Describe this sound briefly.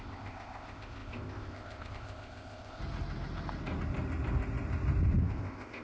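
A crane's diesel engine running steadily while the crane handles a suspended load.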